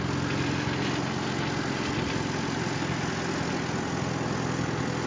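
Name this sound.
tractor engine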